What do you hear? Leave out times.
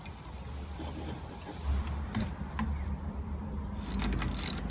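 Small metal clinks and clicks from the parts of a brass water pressure regulator being reassembled by hand, as the spring and lower housing are fitted back onto the valve body.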